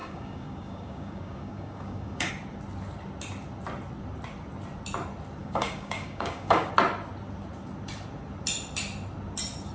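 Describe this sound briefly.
Irregular light clinks and taps of kitchen utensils against dishes and bowls during hand food preparation, about twenty scattered strikes with short ringing.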